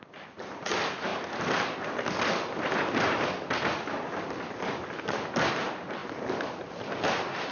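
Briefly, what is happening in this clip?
Large sheets of drawing paper being ripped and crumpled by hand.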